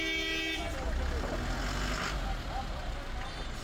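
A vehicle horn gives one short steady blast, under a second long, right at the start, over a low rumble of engine and street noise.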